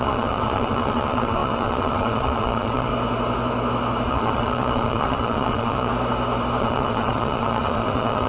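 A steady, unchanging machine hum: a low drone with a rushing noise, level throughout.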